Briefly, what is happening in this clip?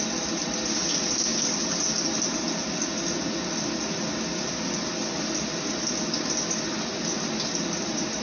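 Garlic frying in hot coconut oil in a pan: a steady sizzle, with a faint steady hum underneath.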